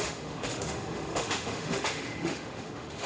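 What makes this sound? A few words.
train wheels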